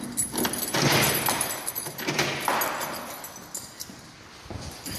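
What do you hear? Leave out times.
Keys jangling and clinking while being carried.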